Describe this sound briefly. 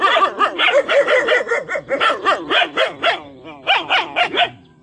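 Several young dogs barking together in quick, overlapping barks.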